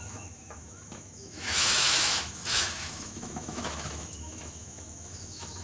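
Crisp fried moong dal poured off newspaper into a bowl: a short rattling hiss about one and a half seconds in, then a briefer second pour just after.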